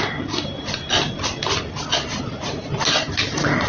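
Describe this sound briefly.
Wax crayon scribbling on thick paper.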